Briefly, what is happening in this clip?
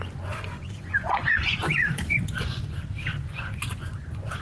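Muscovy ducks moving close by: irregular soft clicks and taps, with a few brief faint calls.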